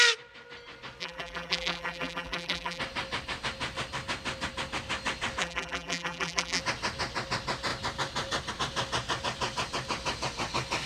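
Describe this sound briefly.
Narrow-gauge steam locomotive.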